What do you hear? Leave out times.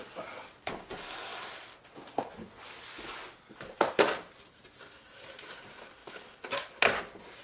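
Cardboard boxes being handled and opened: flaps pulled back and the boxed welder slid out and set down, with scraping and rustling of cardboard and many light knocks.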